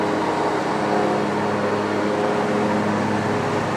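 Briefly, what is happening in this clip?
Steady outdoor background of distant road traffic, an even rumble with a faint steady hum under it.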